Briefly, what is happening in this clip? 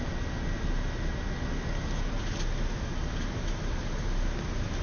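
Steady rush of airflow and air-conditioning noise on a Boeing 787-9 flight deck during the descent.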